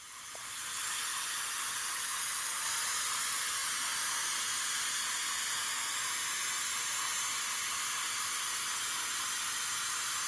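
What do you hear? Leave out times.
Steady steam hiss from the sound decoder's speaker in an HO scale geared steam locomotive model.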